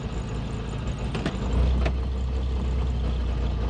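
Trabant 601's two-stroke two-cylinder engine idling, heard from inside the small cabin. About one and a half seconds in, the engine gets louder and deeper, with a couple of sharp clicks just before.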